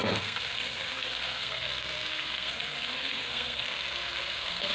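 Chopped tomatoes and red chillies frying in hot oil in a wok with shallots and garlic, a steady sizzle. A few loud knocks of the metal spatula in the wok at the start, and a couple of lighter clicks later.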